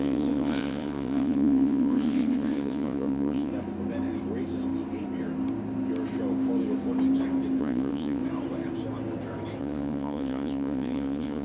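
A steady mechanical hum of even pitch runs throughout, with a few faint clicks and knocks over it.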